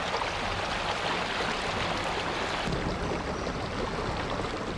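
Steady rushing wash of flowing river water, an even noise with no clear pitch.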